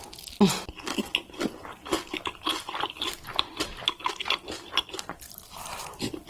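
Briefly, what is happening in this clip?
Close-miked eating of spicy instant noodles and sauced fried chicken: slurps of noodles and steady crunching and wet chewing, with dense crackly mouth sounds throughout.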